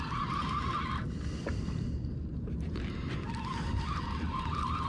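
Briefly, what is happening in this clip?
Spinning reel being cranked in spurts while bringing in a hooked flounder.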